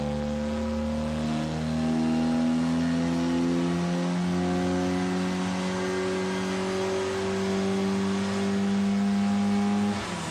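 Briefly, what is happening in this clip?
Rally Mini's Weber-carburetted A-series four-cylinder engine pulling under load on a rolling road during a power run.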